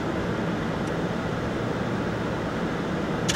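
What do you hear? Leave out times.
Steady idling hum of a Kombi minibus engine.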